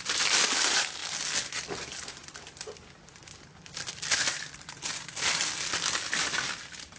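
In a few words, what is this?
plastic bag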